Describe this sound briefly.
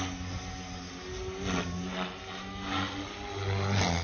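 Blade Fusion 550 electric RC helicopter spooling up.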